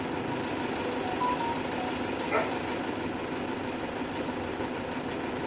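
Toyota car engine idling steadily, with a short high tone about one and a half seconds in and two sharp clicks about three seconds apart.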